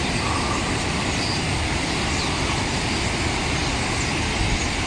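Huge murmuration of common starlings flying overhead: a steady rushing noise from the mass of wings, with faint scattered high chirps.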